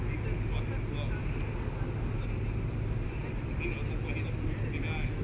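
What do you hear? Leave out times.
Idling car engines giving a steady low hum, under faint, indistinct voices.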